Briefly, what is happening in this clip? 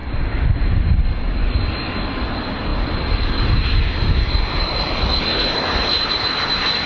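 Boeing 727 jet engines on landing approach.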